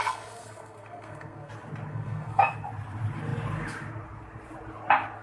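Metal ladle stirring sugar into warm milk in a non-stick kadai, with a few light clinks of metal against the pan over a low steady hum.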